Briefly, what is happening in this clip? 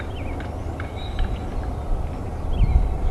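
Low, steady rumble of a distant diesel locomotive working a double-stack freight train, with small birds chirping repeatedly over it.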